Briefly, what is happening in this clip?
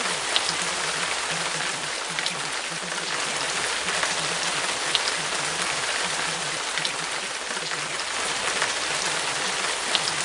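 Steady rain falling on a hard surface, with scattered sharper drop ticks. It is used as a masking track over subliminal affirmations.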